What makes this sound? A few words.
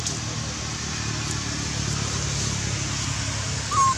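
engine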